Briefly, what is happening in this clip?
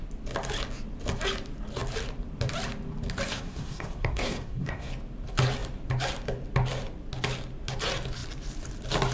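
Kitchen knife slicing through green onion stalks on a wooden cutting board.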